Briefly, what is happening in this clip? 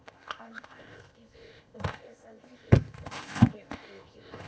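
Objects being handled and moved inside a metal wall safe: scattered clicks and scrapes.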